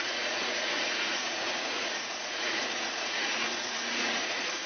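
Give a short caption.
Electric hand mixer running steadily, its beaters mashing baked potato filling in a stainless steel bowl.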